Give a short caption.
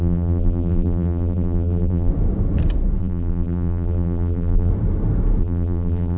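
Steady road and tyre rumble of a Nissan X-Trail Hybrid cruising at expressway speed, heard inside the cabin.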